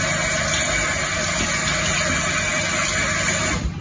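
Kitchen tap running steadily onto a paper towel held in the stream over a ceramic sink, soaking it wet; the flow stops just before the end.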